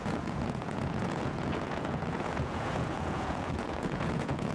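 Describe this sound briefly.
Finale barrage of aerial firework shells bursting without a break, many bangs overlapping.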